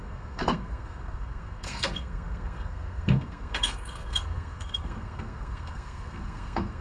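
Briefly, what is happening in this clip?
Scattered metal clicks and clanks of hand-tool work on an LS-swap engine's mount sliders.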